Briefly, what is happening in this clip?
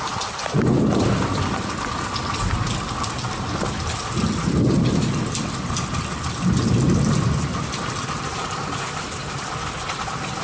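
Steady rain during a severe thunderstorm.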